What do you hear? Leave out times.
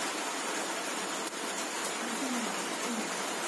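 Steady, even hiss of background noise.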